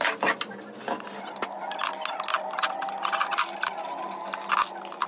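Loose steel parts of a Toyota Hiace wheel hub clinking and knocking as they are handled: the hub, its bearing, lock nut and wheel studs. The clinks come irregularly, a dozen or so sharp ones.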